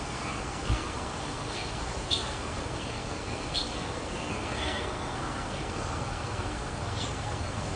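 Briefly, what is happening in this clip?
Small songbirds chirping and calling, short high notes scattered through.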